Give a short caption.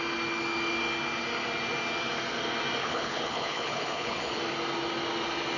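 Window-cleaning robot running on a pane of glass: the steady whine of its suction fan, with a lower tone that fades in and out several times as it moves across the glass.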